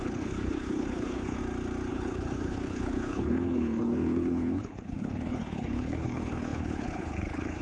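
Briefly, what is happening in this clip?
Dirt bike engines on a rocky hard-enduro climb.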